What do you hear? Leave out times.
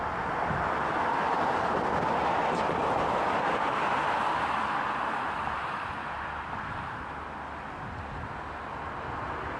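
Road traffic: passing cars, their noise swelling and fading several times.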